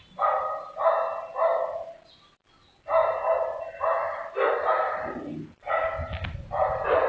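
A dog barking over and over, about two barks a second, with a short break about two and a half seconds in.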